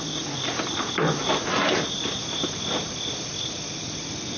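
Crickets chirping steadily in a thin, high pulsing trill, with one sharp knock about a second in.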